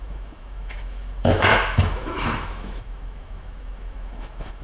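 Light knocks and scraping of a hand file or awl working a finger hole in a dried cane flute body, with a louder burst of scraping and knocking about one and a half seconds in.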